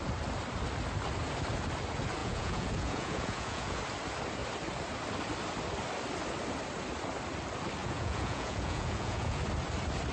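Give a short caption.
A car wading through deep floodwater, its body pushing a wave of water that rushes and splashes along its side, with wind buffeting the microphone.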